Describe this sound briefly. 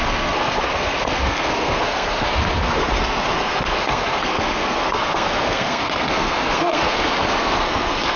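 Horse walking along a forest dirt trail: irregular soft hoof steps and clicks over a steady rustling hiss.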